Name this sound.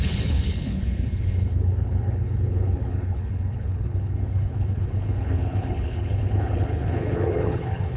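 freight train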